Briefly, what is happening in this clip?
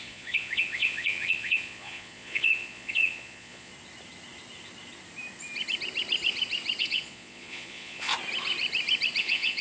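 Songbirds singing: several rapid trills of high, quickly repeated chirping notes, with scattered single chirps between them.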